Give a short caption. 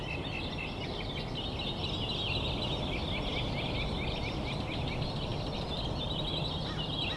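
Outdoor birdsong: several small birds chirping and trilling.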